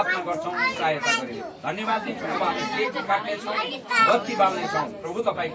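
Speech only: a spoken prayer in Nepali, with voices running on continuously and overlapping.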